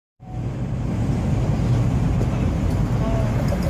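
Steady low rumble of ship's machinery running, with a constant low hum, starting abruptly about half a second in.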